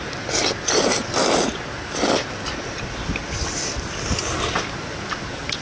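People eating a broth dish: a handful of short, noisy mouth sounds in the first two and a half seconds, fainter ones after, and a single sharp click near the end.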